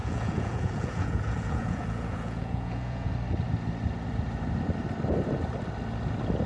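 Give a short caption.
Cat 303CR compact excavator's diesel engine running steadily under load while the machine tracks and turns on gravel, with irregular crunches and clanks from the tracks and undercarriage.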